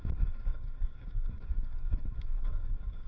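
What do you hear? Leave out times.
Wind buffeting the microphone of a handlebar-mounted camera over the rumble and rattle of a mountain bike rolling fast over a sandy dirt trail, with small knocks from bumps in the ground and a faint steady whine throughout.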